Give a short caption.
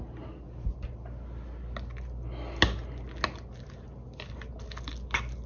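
A metal spoon stirring shredded cheese into a thick sour cream and mayonnaise mixture in a bowl, with several sharp clinks of the spoon against the bowl, over a steady low hum.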